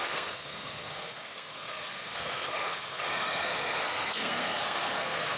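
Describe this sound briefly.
Gas cutting torch flame hissing steadily as it heats a wrapped steel collar.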